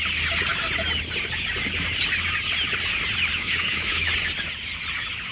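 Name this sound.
chickens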